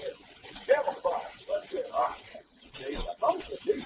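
Indistinct voices of people talking, too unclear for words, over a steady high hiss. Two short knocks come about three seconds in.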